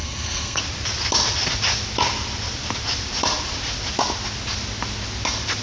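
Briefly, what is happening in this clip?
Tennis rally on a hard court: about nine sharp pops of racket strikes and ball bounces, irregularly spaced.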